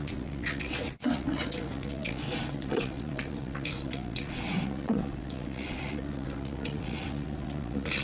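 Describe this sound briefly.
Close-miked eating: chewing and wet mouth sounds, with a few sharp clinks of a metal fork against a steel bowl.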